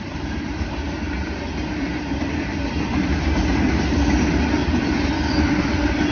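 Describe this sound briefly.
Freight locomotive air horn sounding a loud chord as the train nears the crossing.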